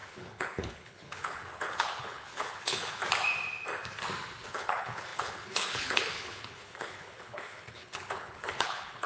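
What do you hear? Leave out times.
Table tennis rally.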